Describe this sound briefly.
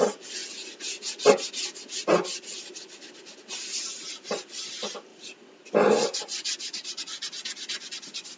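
A paint-soaked baby wipe rubbed across laser-cut wood in quick repeated swiping strokes, with a few louder soft knocks.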